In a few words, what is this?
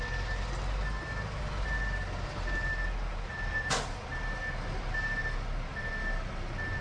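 backup alarm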